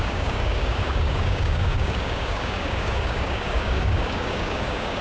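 Steady rushing and splashing of a shallow creek running over rocks.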